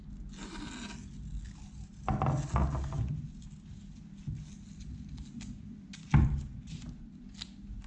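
Yellow masking tape being pulled off the roll, torn and pressed down over plastic film: rasping and crinkling in a few bursts, with a sharp knock about two-thirds of the way through and small ticks.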